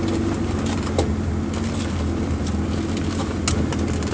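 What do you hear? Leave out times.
Off-road 4x4's engine running steadily at low revs, heard from inside the cab as the vehicle crawls along the trail, with a few brief sharp knocks.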